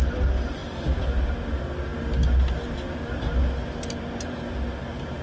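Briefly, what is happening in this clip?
Komatsu forestry harvester heard from inside its cab: the engine and hydraulics run with a steady hum, over a low rumble that swells several times as the boom and harvester head work.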